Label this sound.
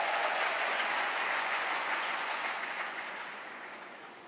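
audience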